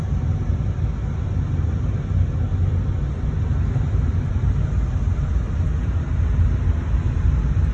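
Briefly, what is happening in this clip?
Steady low rumble of a car on the move: engine and road noise.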